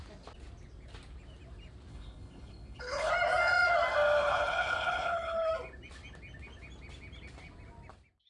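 A rooster crowing once, a single drawn-out crow of about three seconds that starts about three seconds in and is the loudest sound, over a low steady outdoor background.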